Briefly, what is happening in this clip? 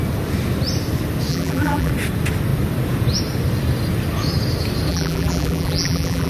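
A small bird calling.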